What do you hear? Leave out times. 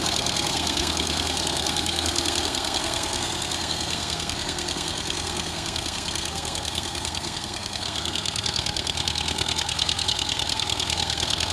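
Belarus MTZ-50 tractor's four-cylinder diesel engine running steadily under load while the front blade pushes soil.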